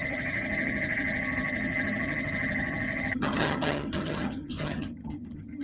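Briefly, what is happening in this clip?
Tractor engine running steadily with a pulsing low chug.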